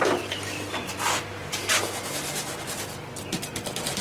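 A few light knocks and clicks of small objects being handled on a workbench: the loudest just after the start, two more about a second and two seconds in, then smaller ticks near the end, over a low steady hum.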